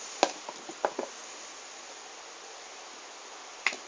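A few light clicks and taps from small novelty erasers being handled and set down, several in the first second and a half and one more near the end, over a steady hiss.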